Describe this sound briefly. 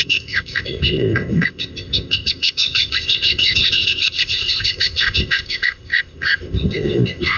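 White-tailed eagles calling on the nest.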